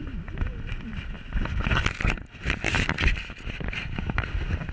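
Rubbing and knocking picked up by a GoPro strapped to a small dog, as the camera is jostled while the dog moves and tumbles in the grass. It is a rough, crackling clatter that grows busiest about halfway through.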